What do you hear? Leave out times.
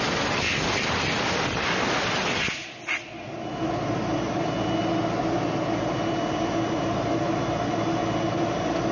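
CNC router spindle whining at a steady pitch as it cuts.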